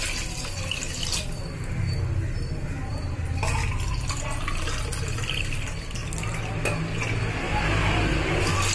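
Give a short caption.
Water poured from a cup into a pot of soaked basmati rice and chicken masala: the cooking water for the biryani rice.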